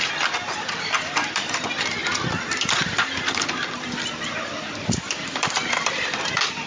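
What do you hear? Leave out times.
Locking-plier clamps being set on a metal drum hoop over a mylar head: irregular metallic clicks and clatter.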